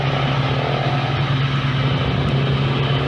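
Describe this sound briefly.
Heavy road vehicle's engine running steadily, a constant low drone.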